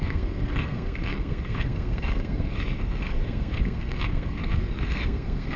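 Footsteps crunching on dry desert gravel and sand at a walking pace, about two steps a second, over a low rumble of wind on the microphone.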